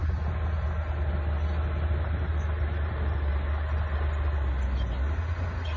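Diesel engine of a heavy earthmoving machine running steadily, a deep, even drone.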